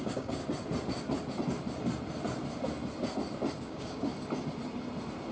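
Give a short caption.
A long freight train of Koki container flat wagons rolls steadily past. There is a continuous rumble of wheels on rail, with frequent sharp clicks as the wheels cross the rail joints.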